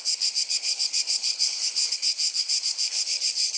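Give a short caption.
Chorus of summer insects: a loud, continuous high-pitched buzz made of very rapid even pulses, holding steady throughout.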